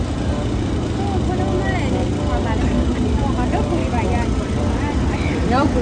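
Street ambience: a steady low rumble of traffic with faint voices in the background.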